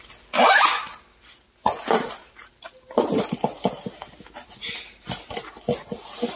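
Tall leather boot being pulled on and zipped up: a few short zipper pulls about a second apart, then small knocks and rustling as the boot is handled.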